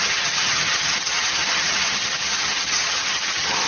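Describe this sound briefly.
Rice-flake dosa batter sizzling steadily in butter in a hot pan on low flame while a ladle spreads it.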